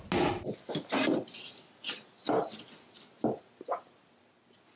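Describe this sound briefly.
Hammer driving wooden wedges to lock board siding panels in place.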